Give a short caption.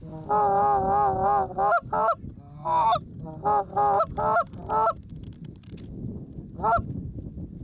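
Goose calling in long, wavering runs.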